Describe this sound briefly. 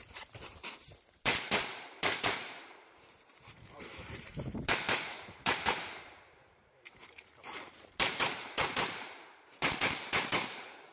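Glock 34 9mm pistol firing a timed USPSA stage: sharp shots in quick clusters of two or more.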